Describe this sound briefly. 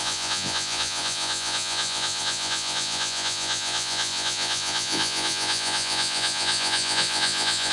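Titan horizontal steam engine running steadily, with a rapid, even beat of exhaust and moving parts over a hiss of steam.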